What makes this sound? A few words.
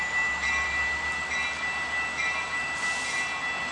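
train horn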